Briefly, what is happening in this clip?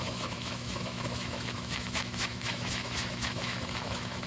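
A soft-bristle brush scrubbing soapy lather over the smooth leather of a Prada loafer in rapid rubbing strokes, during the lather-cleaning stage of restoring the mouldy shoe.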